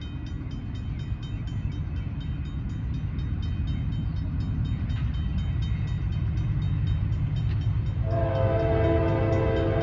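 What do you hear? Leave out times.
Diesel freight locomotive's air horn sounding a steady multi-note chord.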